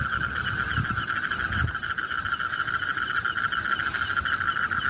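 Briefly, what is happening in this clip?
Steady night chorus of frogs and crickets, a dense pulsing trill.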